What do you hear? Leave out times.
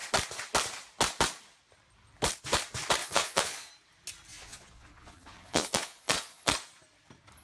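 Handgun firing fast strings of shots, from pairs up to runs of half a dozen or more.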